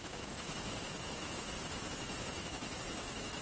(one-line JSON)
{"title": "Chazotte, Arlebosc, France - Arlebosc - Ambiance estivale nocturne", "date": "2009-07-24 21:50:00", "description": "Arlebosc - Ardèche\nAmbiance estivale nocturne", "latitude": "45.04", "longitude": "4.66", "altitude": "413", "timezone": "Europe/Paris"}